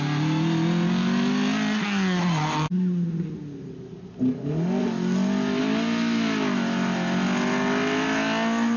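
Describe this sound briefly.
Historic rally cars passing one after another, their engines revving hard under acceleration, with the pitch climbing and dropping through repeated gear changes. The sound breaks off abruptly several times between passes, the first pass being a Ford Anglia.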